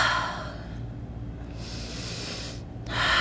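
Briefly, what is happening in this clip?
A woman breathing deeply and audibly while holding a yoga forward fold.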